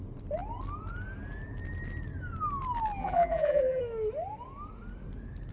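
Police car siren wailing in slow rising-and-falling sweeps, two full cycles, over steady low road noise from the car the dashcam rides in.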